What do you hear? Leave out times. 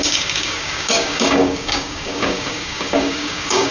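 A spatula scraping and stirring grated carrots frying in ghee in a steel kadai: about ten irregular scrapes and clicks over a faint sizzle, as the carrots are sautéed down until soft for gajar ka halwa.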